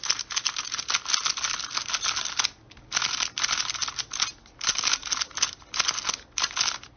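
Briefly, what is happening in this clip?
Xiaomi Giiker i3 magnetic smart cube being turned quickly by hand, its layers making rapid, very clicky clicking in runs broken by a few brief pauses.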